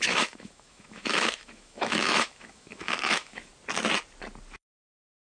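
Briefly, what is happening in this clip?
A toddler chewing and biting on a disposable medical face mask.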